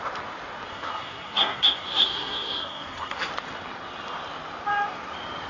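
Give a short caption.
Busy city road traffic heard from a slow-moving motorcycle.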